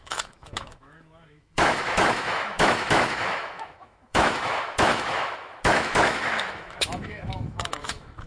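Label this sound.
pistol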